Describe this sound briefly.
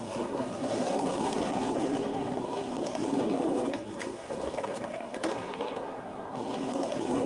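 Skateboard wheels rolling on a concrete path, broken by several sharp clacks of the board popping and hitting the ground.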